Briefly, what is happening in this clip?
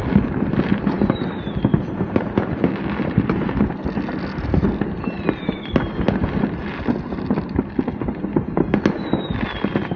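Many fireworks going off across the neighbourhood at once.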